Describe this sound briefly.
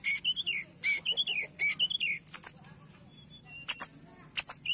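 Hill blue flycatcher (tledekan gunung) singing: a varied run of clear whistles and quick trills.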